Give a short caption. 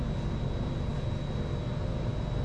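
Singapore MRT train running: a steady rumble of wheels on rail with a thin high whine.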